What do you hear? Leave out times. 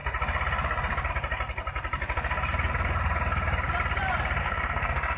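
Farm tractor's diesel engine running under load as the tractor, stuck in the wet mud of a paddy field, spins its rear wheels trying to drive out.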